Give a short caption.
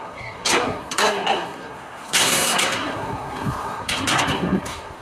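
Heavy steel lids and doors of a barbecue smoker being lifted and let down, giving a string of sharp metal clanks and bangs that ring briefly.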